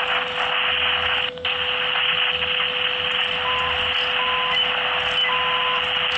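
ATS-120D shortwave receiver's speaker hissing with band noise, a steady low whistle running underneath and three short higher beeps between about three and a half and five and a half seconds in. There is no clear signal on the frequency, only static.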